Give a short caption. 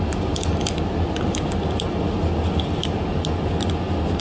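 Light, scattered clicks and ticks from handling a small plastic bag of glass leaf beads with long acrylic nails: the beads shifting in the bag and nails tapping the plastic.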